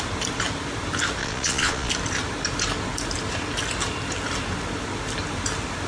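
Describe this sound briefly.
Close-up crunching and chewing of raw cucumber, with crisp bites and chews.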